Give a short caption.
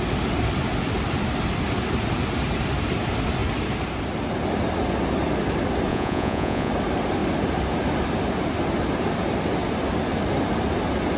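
Whitewater of the Wenatchee River, running high with spring run-off, rushing over rocks.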